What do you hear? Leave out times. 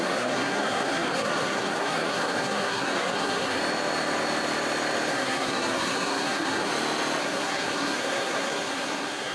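ATV engine running steadily under way.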